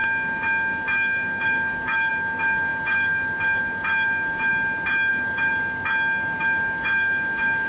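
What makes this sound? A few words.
crossing bell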